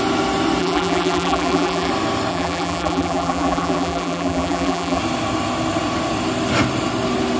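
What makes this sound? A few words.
metal baler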